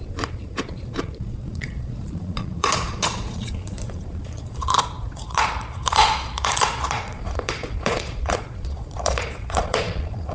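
Bites and chewing of a chunk of dry chalk, a run of sharp, dry crunches that grows denser and louder from about two and a half seconds in and eases off near the end.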